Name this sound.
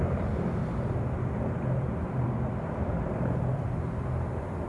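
aircraft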